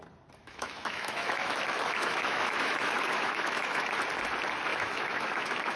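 A large concert-hall audience breaks into applause about a second in, just after the orchestra's final chord fades, and settles into steady, dense clapping.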